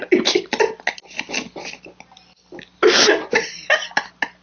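A woman laughing hard in short, breathy bursts, with a brief pause and then a louder burst of laughter a little over two and a half seconds in.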